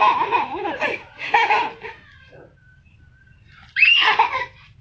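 A toddler laughing in bursts, then a short high-pitched squeal about four seconds in.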